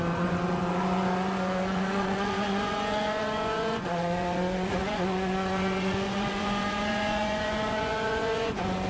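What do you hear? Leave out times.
In-car sound of a Spec Racer Ford Gen 3's 1.6-litre Ford four-cylinder engine at racing speed.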